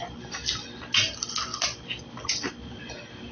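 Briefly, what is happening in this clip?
Mouth sounds of someone eating fried turtle meat off the bone: scattered wet smacks and clicks of chewing and lips at an uneven pace.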